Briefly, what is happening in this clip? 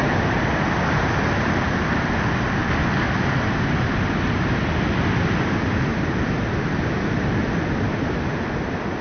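A loud, steady rushing rumble with no clear pitch.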